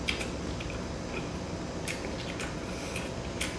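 A person chewing a mouthful of food with lips closed, close to the microphone: irregular wet mouth clicks over a steady background hiss.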